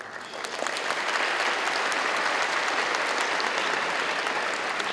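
Large crowd applauding in an arena hall, swelling over the first second and then holding steady.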